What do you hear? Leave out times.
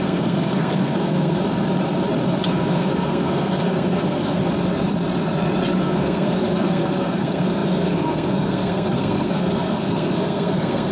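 Steady mechanical drone, with a few short metallic clicks as lead-acid battery plate groups are set into a steel jig.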